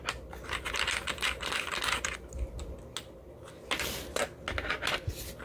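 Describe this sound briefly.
Handling noise from a pressure washer's high-pressure hose and plastic trigger gun: irregular clicks and knocks, with some rustling, as the hose's threaded coupling is fitted onto the gun's brass inlet.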